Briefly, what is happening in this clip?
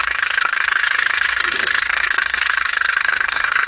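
Pop-pop boat's little steam engine putting steadily, a rapid, even stream of pops.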